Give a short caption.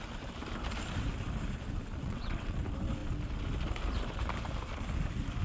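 Wind buffeting the microphone while a mountain bike rolls along a dirt trail, with tyre noise and light rattling clicks from the bike over bumps.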